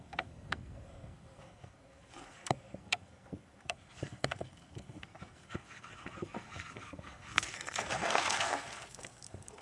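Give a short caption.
Scattered light clicks and knocks from a plastic fishing kayak and the fishing gear on it as the rod is handled.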